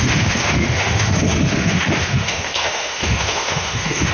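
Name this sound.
wind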